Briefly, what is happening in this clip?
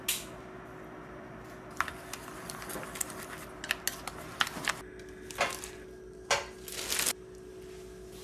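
Eggs cracked into a steel bowl and beaten, with scattered taps and clinks.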